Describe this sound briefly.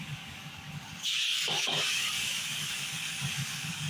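Metal ladle and spatula clattering and scraping against a carbon-steel wok during stir-frying.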